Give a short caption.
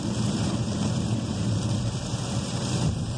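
Steady rumble of a Chevrolet car driving on a rain-soaked road in heavy rain, heard from inside the cabin: tyre noise and water spray mixed with rain on the car body.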